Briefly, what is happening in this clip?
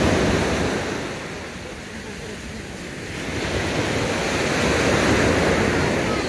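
Small sea waves breaking and washing up the beach, mixed with wind on the microphone.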